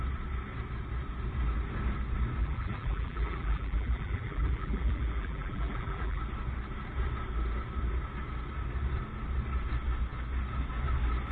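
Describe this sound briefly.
Motorcycle engine running steadily while riding, mixed with the traffic around it.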